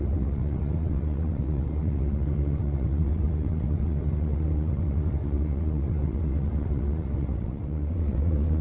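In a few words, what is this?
airliner cabin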